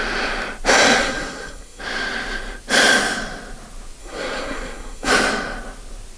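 A person breathing slowly and audibly, about three full breaths: each a softer breath followed by a louder one, roughly two seconds per breath cycle.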